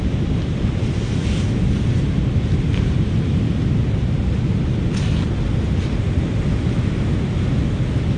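Wind buffeting the microphone as a steady low rumble, with sea surf behind it. A few brief rustles of a rain jacket being pulled off come through the wind.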